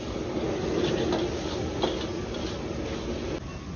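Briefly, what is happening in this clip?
Metal ladle scraping and clanking against a wok as noodles are stir-fried over steady sizzling.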